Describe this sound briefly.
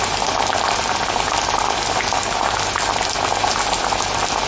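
Chilli cooking on the heat, bubbling with many small irregular pops, over a steady low hum.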